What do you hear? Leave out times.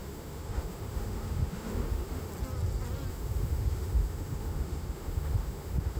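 Honeybees buzzing around a hive entrance, over a low, uneven rumble.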